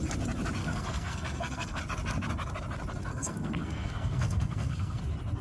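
Dogs panting at close range.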